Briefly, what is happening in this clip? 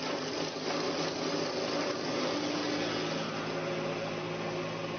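Log-house milling machine's rotating cutters biting into a round timber log, a loud, dense cutting whir with chips thrown off.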